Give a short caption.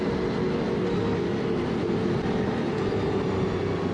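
Quad (ATV) engine running under way, recorded on board, rising in pitch a couple of times as it accelerates. The sound changes abruptly several times, as separate riding clips are cut together.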